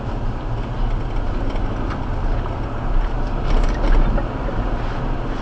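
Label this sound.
vehicle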